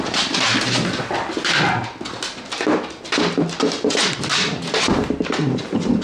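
An English bulldog making noises while playing with toys, mixed with a busy run of short knocks and scuffles from toys and paws on a wooden floor.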